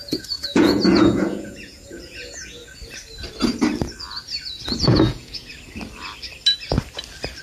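Small birds chirping repeatedly, short quick notes, with a few knocks over them; the loudest knock comes about five seconds in.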